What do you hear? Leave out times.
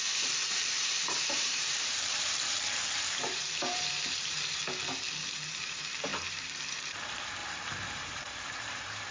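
Chicken pieces sizzling in hot oil in a nonstick wok, with a spatula scraping and clicking against the pan now and then.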